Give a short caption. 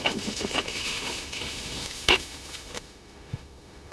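Mini pine bark nuggets tipped from a bucket onto a blueberry bed and spread by hand: a loose crackling and rustling of bark chips.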